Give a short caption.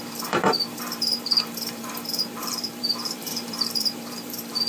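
Crickets chirping.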